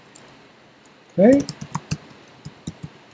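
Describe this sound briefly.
Computer keyboard typing.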